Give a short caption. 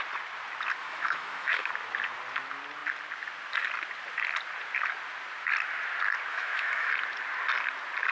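Javelinas (collared peccaries) crunching and chewing food from feeding bowls: a steady run of short, irregular crunches.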